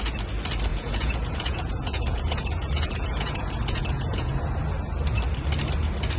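Long-arm shoe-patching sewing machine stitching a sneaker: a fast, even run of needle-stroke clicks, about five a second, stopping briefly a little past the middle and then starting again, over a steady low rumble.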